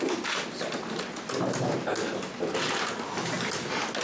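Quick, irregular clicking of press camera shutters, mixed with the rustle and knocks of a handheld microphone being passed along a table.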